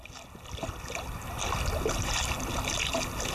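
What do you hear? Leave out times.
Wind buffeting the microphone of a camera mounted on a kayak, a continuous rough rumble, with small waves slapping against the hull.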